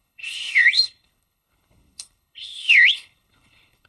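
Two loud no-finger whistles made with the tongue against the teeth, each under a second long. The pitch dips and then swoops sharply up, over a rush of breath.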